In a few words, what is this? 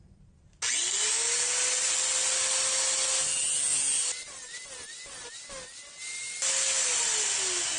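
angle grinder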